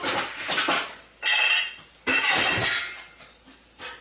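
Dishes and food containers being handled on a kitchen counter: several short bursts of clatter and rustle.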